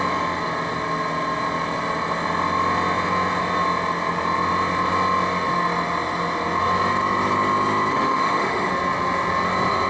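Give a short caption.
Yamaha Grizzly 550 ATV's single-cylinder four-stroke engine running steadily while riding along a road, with a steady rush of noise.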